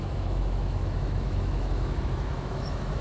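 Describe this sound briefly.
Motorcycle engine running steadily while riding, with road and traffic noise around it.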